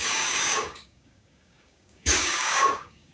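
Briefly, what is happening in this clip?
A man's hard breaths during resistance-band push-ups.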